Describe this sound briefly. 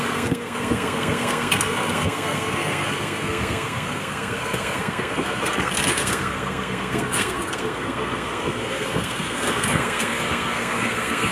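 Riding in an auto-rickshaw in traffic: a steady engine and road rumble.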